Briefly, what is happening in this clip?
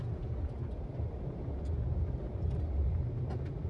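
Steady low rumble of a Subaru Crosstrek on all-terrain tyres driving over a dirt and gravel trail, heard inside the cabin, with a few scattered light ticks.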